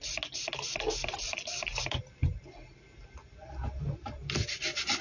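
Scrubbing strokes over a laptop motherboard, cleaning flux-paste residue off a freshly soldered I/O chip: a run of strokes at about four a second for the first two seconds, then a faster, denser run of scrubbing from about halfway through.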